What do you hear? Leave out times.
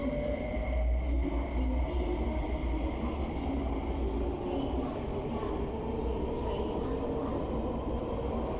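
MTR West Rail Line electric train (IKK-train) moving past the platform: a heavy rumble with the traction motors' whine rising in pitch.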